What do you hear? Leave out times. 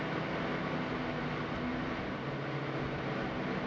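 Nissan Xterra's engine running steadily under load as it crawls up a rock wall.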